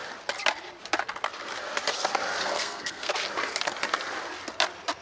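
Skateboard wheels rolling over the smooth concrete of a skatepark bowl, a continuous rolling noise that swells and fades as the board carves. Scattered sharp clicks and knocks run through it.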